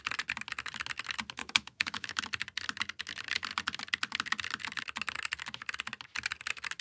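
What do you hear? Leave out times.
Typing on a Keychron K3 Max 75% low-profile mechanical keyboard with Gateron Low Profile 2.0 Brown switches and double-shot PBT keycaps: a steady run of key clacks, broken by a few brief pauses.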